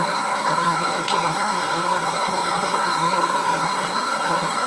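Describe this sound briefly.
Bridgeport milling machine running steadily as its coolant-flooded end mill takes a 50-thousandths-deep cut across a steel-fixtured workpiece, an even machine hum with a steady whine.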